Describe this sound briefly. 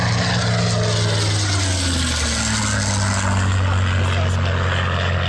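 P-51 Mustang's V12 Merlin engine at full power on a low pass, loud.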